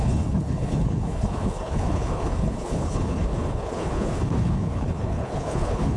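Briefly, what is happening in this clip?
Boeing 737-800 jet engines running on final approach, a steady jet noise with a faint high whine.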